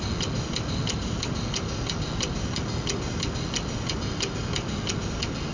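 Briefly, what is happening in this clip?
Brass mechanical clock movement ticking steadily as its escapement releases.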